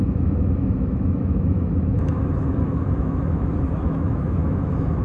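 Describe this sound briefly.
Cabin noise of an Airbus A319 in cruise, heard from a seat beside its CFM56 turbofan engine: a loud, steady jet drone and airflow rush with a few constant low hum tones.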